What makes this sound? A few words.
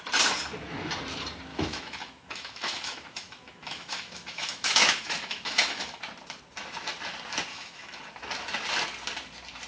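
spice shaker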